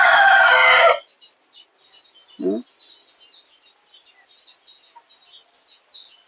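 A rooster crowing once, a loud call of about a second and a half. Faint high chirps of small birds continue afterwards, with one short lower call about two and a half seconds in.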